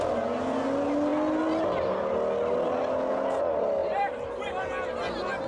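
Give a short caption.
Cars doing burnouts, engines held at high revs with the rear tyres spinning.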